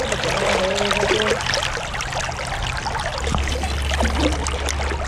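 Fast creek current rushing steadily. A sharp click comes just before three and a half seconds in, and a steady low rumble joins soon after.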